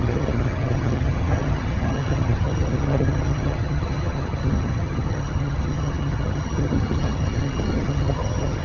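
ÖBB passenger coaches, Nightjet sleeping cars among them, rolling past on the rails: a steady low rumble from the wheels and running gear, with a thin, faint, high wheel squeal running along above it.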